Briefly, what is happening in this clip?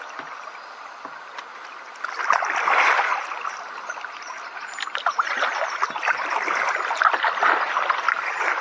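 Kayak paddle strokes in calm water: the blades dip and pull.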